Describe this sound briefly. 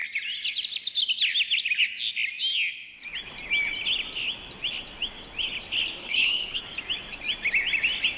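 A flock of small birds chirping.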